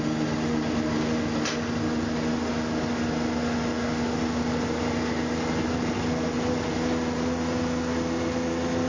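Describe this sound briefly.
Fire engine running under way, heard from inside the cab: a steady engine drone whose pitch climbs slowly.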